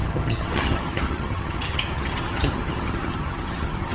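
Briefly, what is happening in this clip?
Close eating sounds: chewing and wet mouth smacks, with fingers squishing and mixing rice and curry on plates. It comes as scattered short clicks and wet crackles.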